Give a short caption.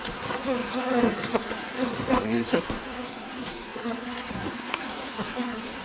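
Honeybees of a strong, opened colony of about 35 frames buzzing in a steady, even hum, with a few brief knocks mixed in.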